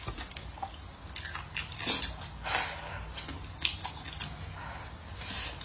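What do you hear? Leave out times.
Close-miked chewing and biting of soft braised eggplant, chicken and blistered green peppers, with many irregular sharp, wet mouth clicks throughout.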